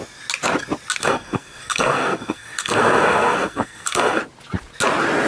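Hand-held propane torch on a Coleman propane cylinder being relit: its igniter clicks sharply a dozen or so times, with stretches of hissing gas between the clicks.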